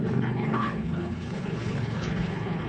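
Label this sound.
vehicle engine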